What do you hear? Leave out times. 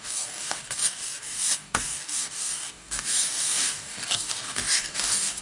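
Palms rubbing and pressing over cardstock, a continuous scratchy paper-rubbing noise with many short strokes, smoothing a freshly glued panel flat onto a folded card.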